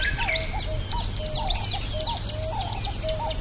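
Birds calling together: a repeated lower call about twice a second, under many quick high chirps and whistles.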